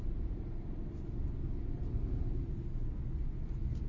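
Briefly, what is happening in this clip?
Car driving at road speed on a highway: a steady low rumble of engine and tyre noise heard from inside the car.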